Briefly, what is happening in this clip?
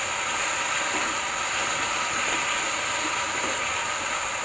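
Soya chunks in a thick sauce sizzling steadily in a steel kadai on a gas burner as they are stirred with a metal spatula.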